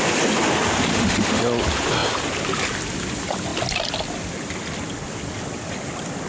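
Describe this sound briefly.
Shallow surf washing and rushing over tidepool rocks.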